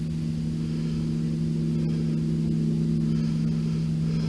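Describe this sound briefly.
A steady, low engine hum that holds one pitch and grows slowly louder.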